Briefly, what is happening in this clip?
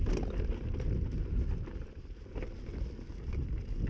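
Wind buffeting the microphone as a mountain bike is ridden fast down a dirt trail: a heavy, uneven low rumble mixed with the rattle of the bike over the ground, and a few sharp knocks from bumps.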